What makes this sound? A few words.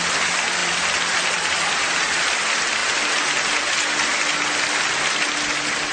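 audience applause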